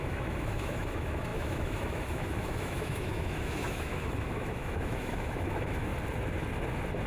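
Steady rushing rumble of a rockfall avalanche pouring down the lava dome of Paluweh volcano as part of the dome collapses, with wind on the microphone.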